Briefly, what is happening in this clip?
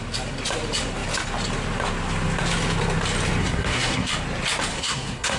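A small motorcycle engine running steadily.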